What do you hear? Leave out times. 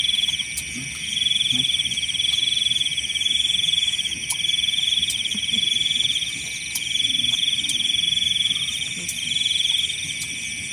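A night chorus of insects such as crickets.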